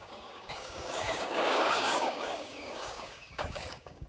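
Traxxas Rustler 4x4 electric RC car driving on asphalt: the motor's whine rises and falls in pitch with the throttle over tyre noise, loudest about two seconds in, then fading, with a few sharp clicks near the end.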